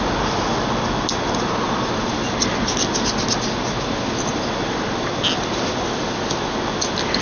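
Metal parts of a dismantled Delphi common-rail diesel pump being handled: light clicks and scrapes as the steel plates of the vane transfer pump are lifted and set against the aluminium housing. One sharp click comes a little over half a second in, with scattered smaller clicks later on.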